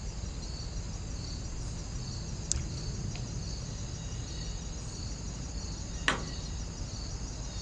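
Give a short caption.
Field insects such as crickets stridulating.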